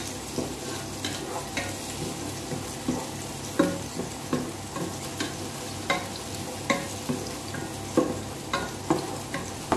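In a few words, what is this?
sautéing onion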